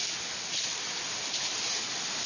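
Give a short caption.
Steady rush of a mountain stream, with a few short crackles of footsteps and brush through forest undergrowth.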